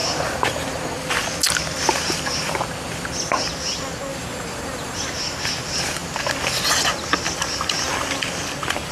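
Close eating sounds of grilled chicken being torn by hand and chewed: scattered sharp wet clicks and smacks, the loudest about one and a half seconds in. Insects chirp in the background, most clearly in the second half.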